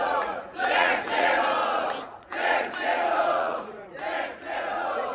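A crowd of spectators shouting "oh" together in about five bursts of roughly a second each, cheering an MC's rap battle verse that has just ended.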